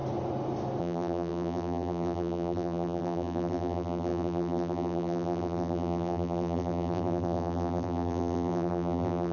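2007 New Flyer DE40LF diesel-electric hybrid transit bus, with a Cummins ISL diesel engine and Allison EP40 hybrid drive, running steadily. It gives a constant hum of several steady tones, with faint light ticks and rattles on top.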